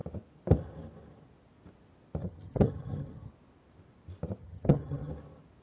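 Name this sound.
embroidery needle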